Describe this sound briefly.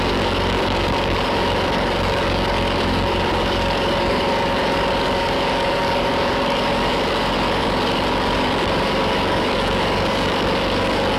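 Steady engine drone at cruising speed, with two held tones, buried in loud, constant wind rush and road noise on the microphone of a moving vehicle.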